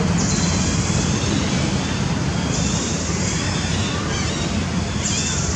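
Outdoor background noise: a steady low rumble, with a high buzzing that starts and stops three times, each stretch about a second long, and a few faint chirps near the end.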